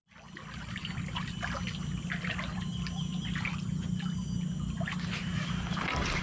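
Water lapping and trickling against a floating wooden fishing raft over a steady low hum, with faint clicks, one sharper click about five and a half seconds in, and a sudden loud sound near the end.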